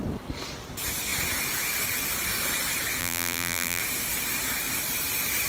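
Can of workable hairspray sprayed onto hair in one long, steady hiss, starting about half a second in.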